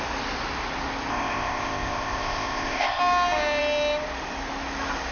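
Diesel locomotive sounding its two-tone horn as it approaches: a high note then a lower note, about a second in all, starting about three seconds in, over the steady noise of the oncoming train.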